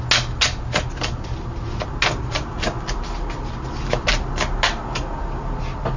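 Tarot cards being shuffled by hand: irregular sharp clicks and snaps of card stock, with a faint steady low hum underneath.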